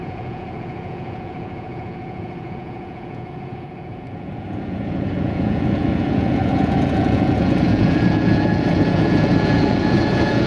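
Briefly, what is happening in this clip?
LDH1250 diesel-hydraulic shunting locomotive running on the adjacent track.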